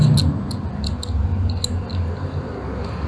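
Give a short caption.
A handful of light, sharp clicks of small metal grinder parts as a ring is fitted onto the hand grinder's central shaft, over a steady low rumble.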